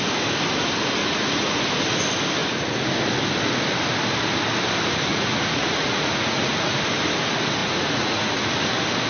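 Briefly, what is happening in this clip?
Steady, even din of textile mill machinery, jigger dyeing machines among it, running continuously, with a thin steady high tone above the noise.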